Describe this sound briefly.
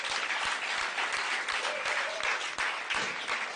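Audience applauding, breaking out at once and going on steadily, with many individual claps standing out.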